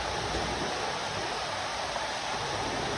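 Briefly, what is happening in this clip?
Steady, even rush of falling water.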